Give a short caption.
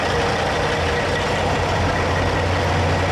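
Semi-truck diesel engines idling and running slowly while a tractor-trailer backs up.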